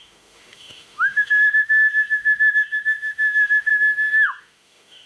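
A long whistled note lasting about three seconds, held at one steady pitch. It slides up at the start and drops away at the end, with a fast flutter in its loudness.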